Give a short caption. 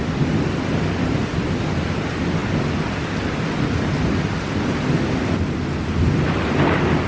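Heavy rain pouring down during a thunderstorm, with a low rumble of thunder underneath.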